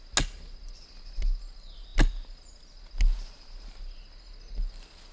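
Hand hoe chopping into garden soil: about five strokes, three of them sharp and loud, roughly a second apart. A steady high insect buzz runs underneath.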